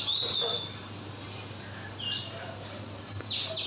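A small bird chirping in short, high whistled notes that fall in pitch: a chirp and a longer drawn note at the start, then a quick run of three or four falling chirps from about two seconds in.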